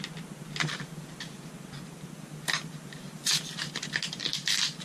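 A Sharpie marker's card-and-plastic blister pack being handled and torn open: scattered crinkles and clicks, few at first and coming thick and fast in the second half.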